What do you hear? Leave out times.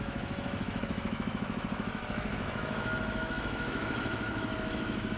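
Engine of a Permagreen Triumph ride-on spreader-sprayer running steadily as the machine is driven, with a fainter whine that rises and falls in pitch several times.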